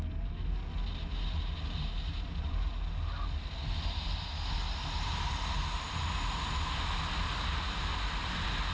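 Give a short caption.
A 2017 Chevy Bolt EV at speed on an autocross run: heavy wind and road noise on the car-mounted camera.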